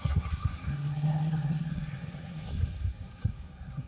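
A steady low motor-vehicle engine hum lasting about a second and a half, from about a second in. Underneath are irregular low bumps and rustle from a phone being carried while walking.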